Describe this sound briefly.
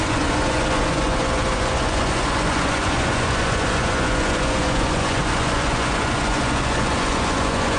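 Extremely loud, heavily distorted and overdriven logo soundtrack, turned into a dense, steady roar with a few faint held tones and no beat or change.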